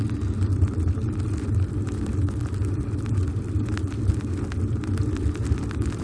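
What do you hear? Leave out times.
Steady low rumble of a bicycle ride, wind buffeting the microphone and tyres rolling on an asphalt path, with scattered small clicks and rattles.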